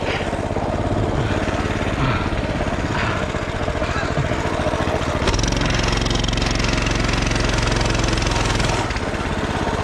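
Pit bike's small single-cylinder engine running as the bike is ridden through deep snow. Its note changes about five and a half seconds in, when the low hum grows stronger, and it dips briefly near the end.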